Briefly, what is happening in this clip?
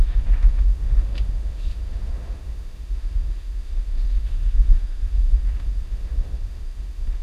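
Wind buffeting the camera microphone as a steady low rumble, with a few faint scuffs and clicks of climbing on bare granite.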